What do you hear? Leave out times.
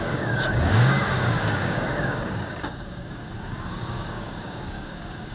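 Steady engine and road noise heard inside the cab of a 2000 GMC Sierra 1500 pickup on the move.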